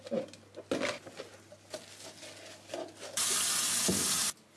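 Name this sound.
kitchen tap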